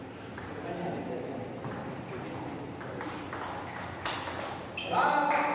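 Table tennis rally: the plastic ball clicking sharply off the bats and table several times at uneven intervals. A loud voice calls out near the end.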